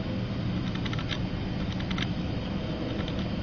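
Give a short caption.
A steady low hum, with scattered faint clicks from cats eating out of food dishes.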